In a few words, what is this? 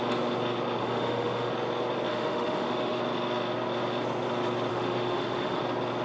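mill drill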